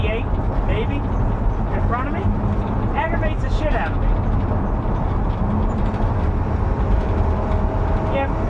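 Steady low road and engine noise inside a van's cab while it cruises at highway speed. Brief, indistinct voice-like sounds come and go over it.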